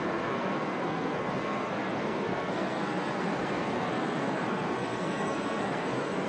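Steady, even factory hall noise with no distinct events; a faint high whine joins about two and a half seconds in.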